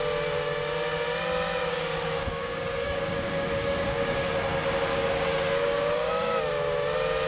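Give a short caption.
FPV racing quadcopter's electric motors and propellers whining steadily in flight, in two close tones.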